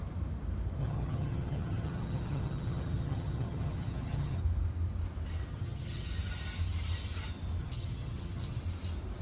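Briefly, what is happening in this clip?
CSX double-stack intermodal freight train rolling past close by, the container cars making a steady low rumble.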